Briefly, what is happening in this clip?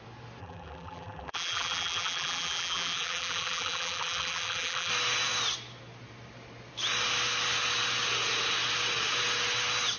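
Power tool being run, most likely a drill.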